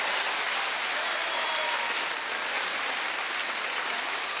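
Audience applauding steadily, with a faint voice heard through the clapping.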